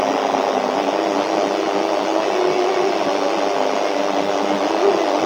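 A steady whirring noise with faint wavering tones running through it.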